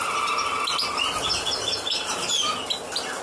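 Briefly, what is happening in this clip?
Caged European goldfinches twittering.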